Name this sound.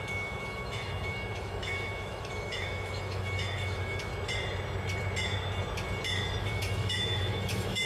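train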